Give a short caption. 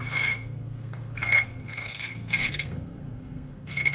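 Metal spoon scraping against a stone mortar (cobek) as finished fishing-bait paste is scooped out, in about seven short strokes, some in quick pairs.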